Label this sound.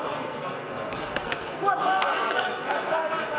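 men shouting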